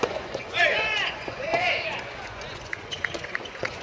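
Two drawn-out shouted calls from soft tennis players, each rising then falling in pitch, about one and two seconds in. A few short sharp taps follow.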